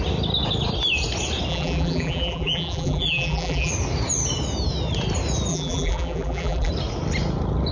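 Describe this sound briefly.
Woodland birdsong: many small songbirds singing and calling at once, a thick overlap of short whistles, chirps and falling trills, over a steady low background rumble.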